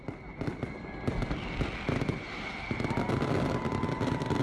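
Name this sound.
fireworks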